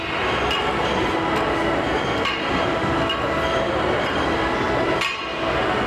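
Knocks from a loaded barbell, a sharp one at the start and another about five seconds in as the bar is set down on the floor, with lighter clinks between. Under them runs a steady, loud rumbling hiss.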